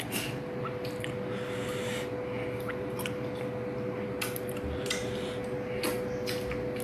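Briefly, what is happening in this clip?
Irregular sharp clicks and cracks of cooked lobster shell being broken and picked apart while eating, over a steady hum.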